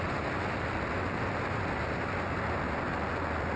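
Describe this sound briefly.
Radio-controlled airplane in flight, heard from its onboard camera: a steady rush of airflow over the microphone with a constant hum from the plane's motor and propeller.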